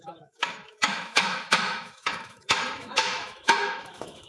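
Hammer striking the metal parts of a tractor engine under repair: about eight sharp, ringing blows, roughly half a second apart.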